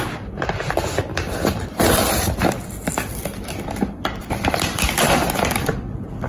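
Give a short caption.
Plastic instant-noodle bag being torn open and rummaged through, crinkling and rustling as sachets are pulled out.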